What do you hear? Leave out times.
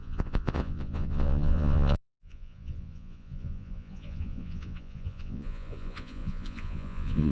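Muffled underwater noise picked up by a camera held below the surface: a steady low rumble of moving water with scattered clicks and pops.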